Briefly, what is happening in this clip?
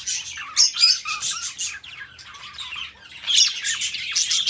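A flock of budgerigars chattering and warbling without pause.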